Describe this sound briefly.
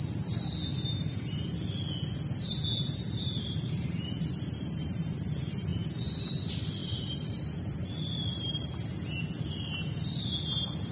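Insect chorus droning steadily at a high pitch, with many short, high chirps over it.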